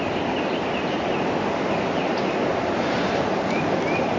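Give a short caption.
Steady rushing of wind and choppy lake water, slowly growing louder, with a songbird calling short high chirps in little runs throughout.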